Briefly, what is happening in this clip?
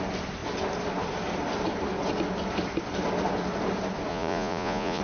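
Steady rain-like hiss with faint ticks as a screwdriver turns a screw into the plastic underseat storage compartment of a scooter.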